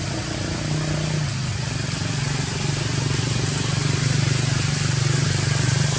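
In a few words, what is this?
rumble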